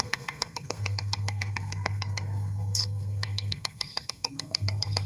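Parrots chirping: a quick, steady string of short, sharp chirps, about six a second, with one longer, higher call about two and a half seconds in.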